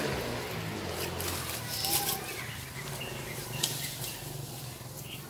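Woodland ambience: a few short bird calls over a steady low hum, with scattered light clicks and rustles.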